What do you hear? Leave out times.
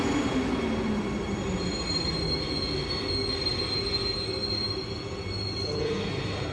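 Shiraz Metro train braking to a stop at the platform.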